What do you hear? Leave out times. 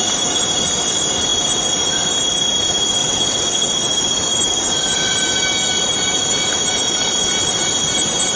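Borneo rainforest cicadas droning in a steady, dense chorus.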